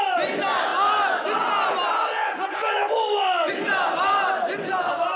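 Large crowd of men shouting together in reply to a question from the stage, voicing their assent. The shouts come in loud waves about a second apart.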